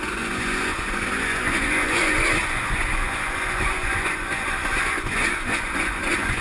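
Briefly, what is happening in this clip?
Dirt bike engine running hard on a bumpy trail, its pitch rising and falling as the throttle is worked, with wind rush and a few sharp knocks from the bumps.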